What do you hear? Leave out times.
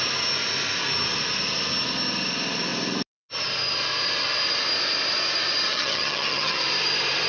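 Birchmeier AS 1200 battery-powered spray blower running steadily: a loud rush of air with a high, steady fan whine.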